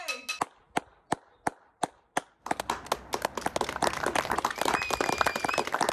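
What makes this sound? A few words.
clapping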